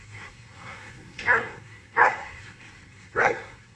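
Large dog barking, four barks spaced about a second apart.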